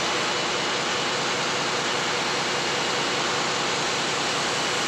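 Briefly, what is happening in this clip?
Large engines running steadily in an engine room: a loud, unbroken machinery drone with a few steady tones held through it.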